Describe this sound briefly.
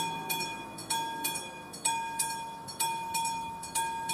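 An AŽD 71 level-crossing warning bell.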